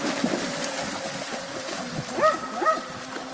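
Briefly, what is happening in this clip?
A small radio-controlled boat's motor whines steadily and fades as it pulls away across the water.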